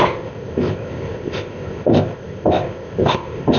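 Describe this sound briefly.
Marker pen drawing short strokes on paper: about ten quick, faint scratches, one after another.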